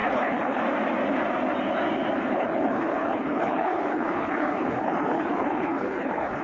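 Jet engines of a formation of fighter aircraft passing overhead: a steady, loud jet noise, easing slightly near the end.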